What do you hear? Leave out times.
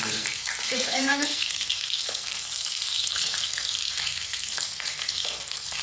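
Halved hard-boiled eggs frying in hot oil in a kadhai: a dense sizzle full of spattering pops.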